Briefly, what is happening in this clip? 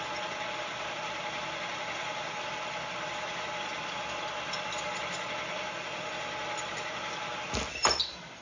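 Electric pottery wheel motor running with a steady whine while a clay cylinder wall is pulled up with wet hands.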